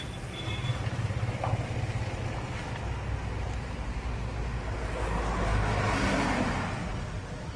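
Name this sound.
car horn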